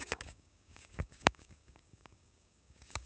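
Irregular sharp clicks and taps very close to the microphone: a cluster at the start, two single clicks a little after half a second in, and another cluster near the end.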